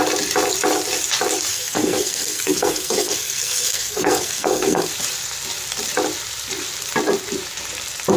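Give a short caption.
Onions and diced potatoes sizzling in oil in a granite-coated frying pan, stirred with a wooden spatula that scrapes and knocks against the pan again and again.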